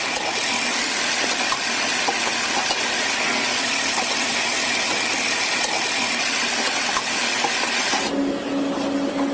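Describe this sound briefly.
Banknote processing machinery running steadily.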